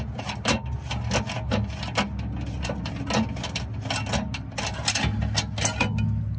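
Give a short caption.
Ratchet wrench clicking irregularly as the 12 mm skid-plate bolts under a Toyota 4Runner are backed out, over a steady low hum.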